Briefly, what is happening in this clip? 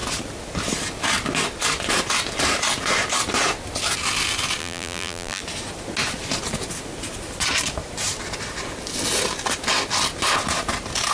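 Scissors snipping through paper, in runs of quick cuts separated by short pauses.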